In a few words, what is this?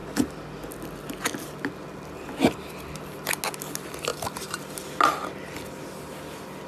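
slime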